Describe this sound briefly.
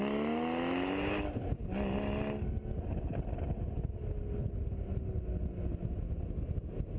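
2016 Porsche Boxster Spyder's flat-six engine pulling under acceleration.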